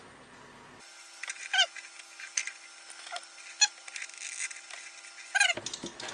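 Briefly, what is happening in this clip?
Hands handling stepper-motor wire leads and small plastic plug connectors: light irregular clicks and rustles.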